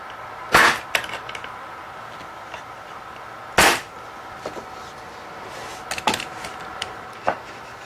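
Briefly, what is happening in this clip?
Pneumatic stapler firing 1.5-inch galvanized staples into the corners of a wooden box frame. It fires five sharp shots.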